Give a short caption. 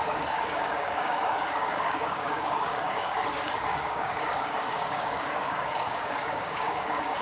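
Heavy rain pouring steadily onto puddled ground and banana leaves.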